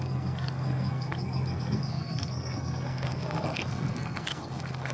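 A boat's engine running with a steady low hum, while a bird gives a rapid series of high chirps, about seven a second, that step up in pitch a little before halfway. A few knocks come in the second half.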